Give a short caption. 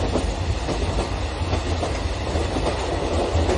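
Large-scale model passenger train cars rolling past on the track: a steady rumble with wheels clacking over the rail joints.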